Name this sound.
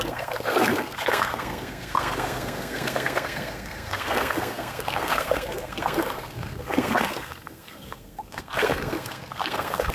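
waves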